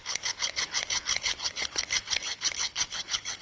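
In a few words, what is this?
diamond hone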